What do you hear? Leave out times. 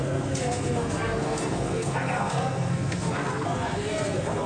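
Voices chattering in the background over a steady low hum, with short clicks and scrapes of a knife spreading filling into a split baguette.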